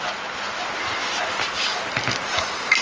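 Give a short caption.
Screwdriver working the grip-frame screws of an Uberti replica Colt 1860 Army revolver: scattered small metal clicks and taps as the blade seats in the screw heads and the steel parts knock together.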